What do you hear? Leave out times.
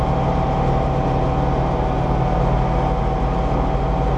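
Tractor engine running steadily under load, driving a New Holland 719 trailed forage harvester as it picks up and chops grass, heard from inside the tractor cab. A faint steady whine sits over the engine's drone.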